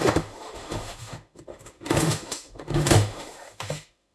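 Scissors cutting through packing tape and plastic wrap on a cardboard box, then the cardboard flaps being pulled open, with loud scraping and tearing noises about two and three seconds in.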